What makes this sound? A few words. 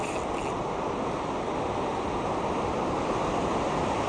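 ocean surf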